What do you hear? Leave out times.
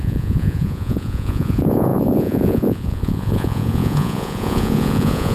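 Toyota pickup's engine revving up and down in bursts of throttle as the truck crawls over ruts and rocks.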